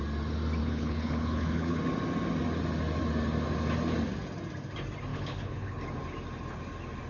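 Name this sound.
garbage truck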